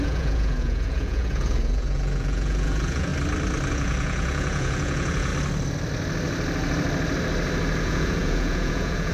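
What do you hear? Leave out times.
Steyr 964 Turbo tractor's diesel engine running with a steady, loud drone, heard from inside the cab while it pulls a rotary rake across a hayfield.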